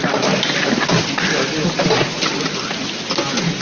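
Ice climber's axe and crampons striking the ice: a string of irregular sharp clicks and knocks, the loudest about a second in.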